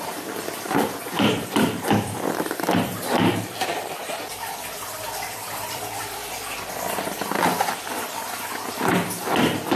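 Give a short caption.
Hands squeezing and rubbing a rubber balloon, making a string of short rubbing and squeaking sounds.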